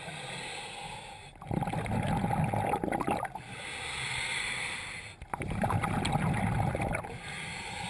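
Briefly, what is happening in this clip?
Scuba diver breathing through a regulator: an inhaled hiss.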